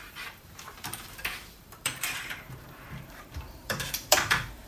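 Thermaltake Core P3 open-frame PC case being turned around on a wooden desk: scattered light knocks and scrapes of its metal frame and feet on the desktop, with a quick cluster of louder knocks about three and a half seconds in.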